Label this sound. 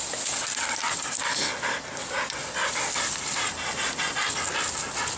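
dog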